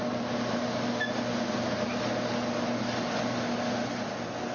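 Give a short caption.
Seaweed cleaning machinery (shaker table and pneumatic screen) running: a loud, steady mechanical drone with a constant low hum.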